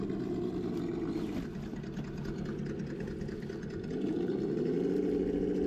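Simulated engine sound from an RC crawler's Sense dual ESS sound kit: the engine note falls toward idle over the first two seconds, stays low and a little quieter, then rises about four seconds in and holds at a higher speed as the truck is driven on.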